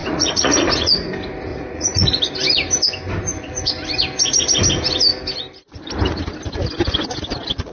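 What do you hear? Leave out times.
European goldfinches chirping and twittering in many quick, high notes.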